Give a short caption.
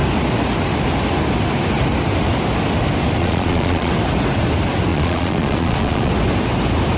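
White water rushing down a stepped concrete channel.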